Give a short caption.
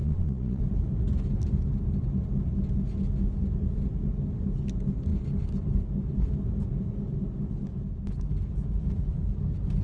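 A Jeep driving on a gravel road, heard from inside the cabin: a steady low rumble of engine and tyres on the loose surface, with small scattered clicks and rattles.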